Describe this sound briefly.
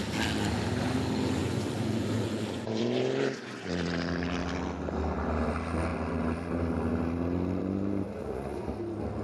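Diesel racing trucks' engines accelerating past, the pitch climbing through the gears and dropping at each shift, several times over, with the hiss of tyre spray on a wet track.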